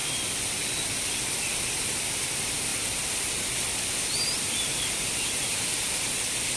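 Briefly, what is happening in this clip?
Steady rushing, hissing noise, with a few faint short high chirps now and then.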